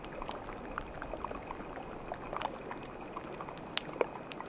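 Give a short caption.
Water lapping and trickling at an ice edge: a steady hiss with many small scattered clicks and pops.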